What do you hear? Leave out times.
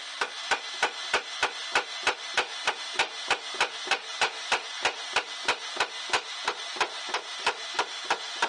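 Electric heat gun blowing with a steady whir, softening the hardened glue in a drawer's dovetail joint.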